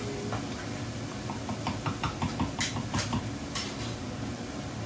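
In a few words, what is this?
frying pan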